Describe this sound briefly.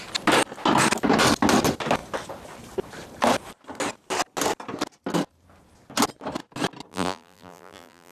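Plastic cowl panel being pulled out from below a 2010 Toyota Prius's windshield: plastic scraping and rattling with clips popping loose.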